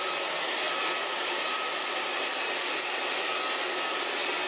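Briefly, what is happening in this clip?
A fan-driven electric motor running steadily: a constant rush of air with a thin, steady whine, unchanging throughout.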